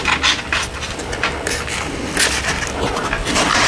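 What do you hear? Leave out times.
Foam retaining-wall panels being handled and pressed into place against a styrofoam base.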